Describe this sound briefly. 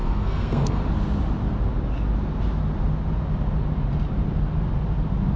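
Steady low urban background rumble with a constant hum.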